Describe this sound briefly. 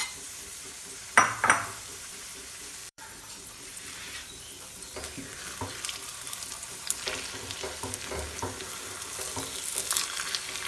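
Egg and chopped vegetables sizzling in hot oil in a frying pan.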